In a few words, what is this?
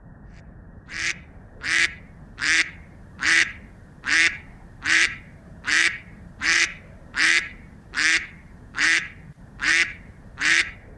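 call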